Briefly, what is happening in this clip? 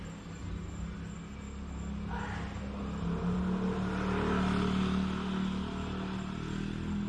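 Street traffic: the engines of passing vehicles run steadily.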